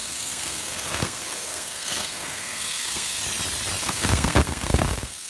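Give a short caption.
The steam gun of a 12-bar LPG-fired steam car washer blowing a continuous jet of steam: a steady hiss, broken by about eight or nine short sharp pops.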